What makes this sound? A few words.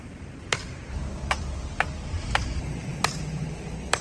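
hammer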